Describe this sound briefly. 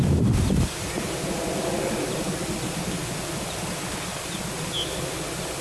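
A bird chirping now and then with short, high calls, over outdoor background noise.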